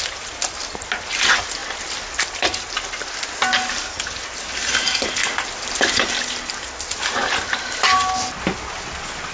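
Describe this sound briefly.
Lamb and tomato paste sizzling in a cast-iron pot while a spatula scrapes and knocks against the pot as the meat is stirred.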